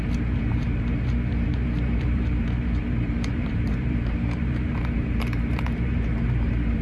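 Chinchilla gnawing a hard apple pomace treat: quick small crunching clicks, sparse at first and coming in clusters about five and a half seconds in and near the end, over a steady low hum.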